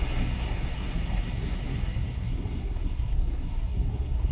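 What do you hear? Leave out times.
Steady low road and engine rumble inside a car's cabin while driving in traffic.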